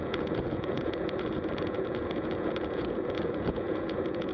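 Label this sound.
wind noise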